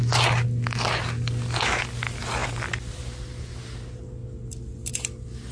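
Footsteps crunching on icy, crusted snow, a step roughly every half second, dying away after about three seconds. A few sharp clicks follow about five seconds in.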